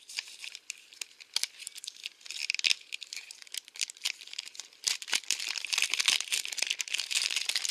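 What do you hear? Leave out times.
Thin clear plastic film wrapper being slit with a craft knife and peeled off a small plastic toy case.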